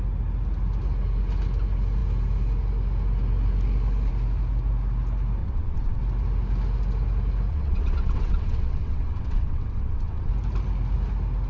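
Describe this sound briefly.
Scania N230UB OmniCity bus's five-cylinder diesel engine running with a steady low drone.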